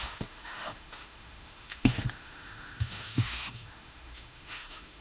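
Paperback books handled by hand: a short rustle of the cover sliding against the hands, then a few soft taps and brief rubbing sounds about one and a half and two and a half seconds in.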